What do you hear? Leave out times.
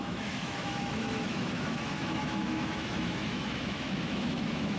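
Passenger train of coaches rolling past close by: a steady rumble of wheels on the rails.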